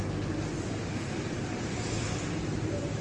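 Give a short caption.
A fishing boat's engine runs with a steady low rumble, with wind noise on the microphone throughout.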